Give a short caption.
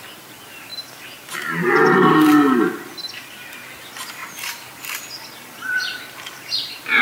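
Red deer stag roaring during the rut.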